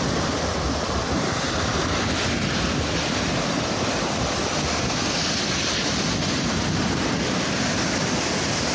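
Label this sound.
ocean surf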